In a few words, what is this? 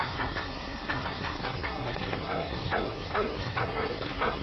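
clicks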